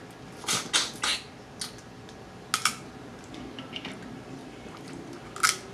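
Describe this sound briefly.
Dungeness crab being eaten by hand: scattered sharp clicks and cracks of shell being broken and picked apart, mixed with sucking and smacking as meat is pulled from the shell at the mouth.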